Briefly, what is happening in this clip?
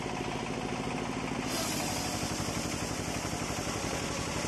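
Engine-driven circular-saw bench mill running steadily throughout.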